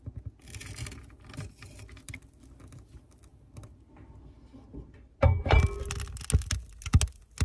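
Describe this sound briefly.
Handling noise close to the microphone: hands scraping, rubbing and knocking around it in irregular bursts.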